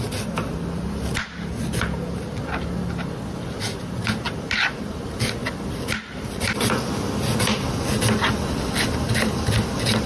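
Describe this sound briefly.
Kitchen knife slicing red onions on a cutting board.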